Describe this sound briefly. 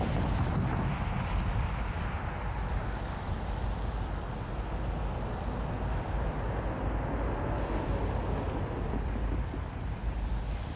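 Wind buffeting the microphone outdoors: a steady low rush with uneven gusty rumble.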